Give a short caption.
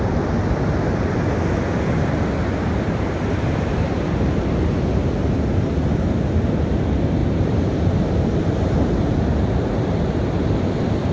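Ocean surf breaking and washing up a sandy beach, a steady rush of waves.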